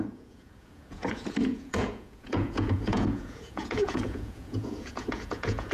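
Wooden knocks as a stop block is set against a miter saw fence, one right at the start and a louder one about two seconds in. From about two and a half seconds in, an Irwin one-handed bar clamp is ratcheted tight with a run of quick clicks.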